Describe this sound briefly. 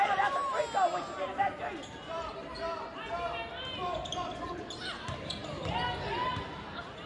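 A basketball bouncing on a hardwood gym floor during play, under a steady run of spectators' voices and shouts in the gymnasium.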